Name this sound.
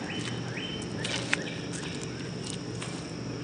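handling noise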